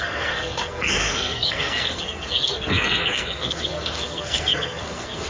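A mixed flock of three-week-old chicks peeping: many short, high cheeps overlapping throughout, with a few soft rustles.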